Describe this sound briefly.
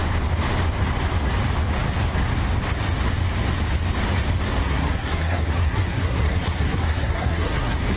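Freight cars of a Canadian Pacific train rolling past: a steady rumble of steel wheels on rail, with quick clicks of wheels over rail joints.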